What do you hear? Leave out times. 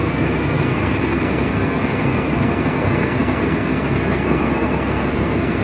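Excavator's diesel engine running steadily, a low, even rumble with no change in speed.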